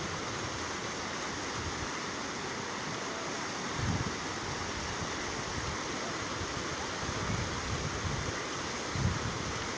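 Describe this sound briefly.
Steady rush of a muddy river in flood.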